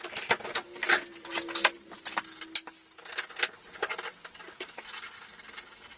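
Metal parts and tools clanking and clinking as the front wheel hub and steering parts of a small ATV are handled: an irregular run of sharp knocks and clinks, a few ringing briefly.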